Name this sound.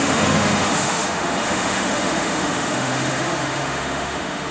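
truck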